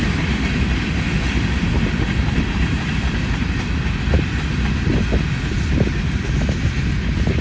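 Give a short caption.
Union Pacific freight cars rolling past: a steady low rumble of steel wheels on rail.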